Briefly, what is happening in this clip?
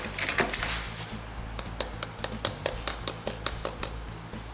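Steel band clamp on a rubber CV boot being worked into place with pliers.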